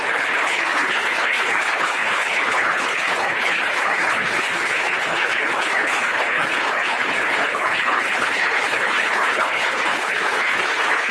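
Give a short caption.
Audience applauding steadily.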